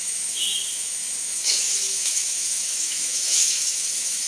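Food sizzling in hot oil in a frying pan, a steady hiss with louder surges about two seconds in and again a second and a half later.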